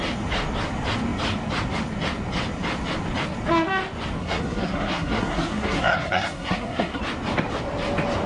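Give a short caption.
The Stephenson's Rocket replica steam locomotive and its carriage running along the track, a steady rumble with a regular beat.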